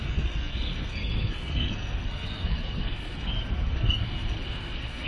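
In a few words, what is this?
wind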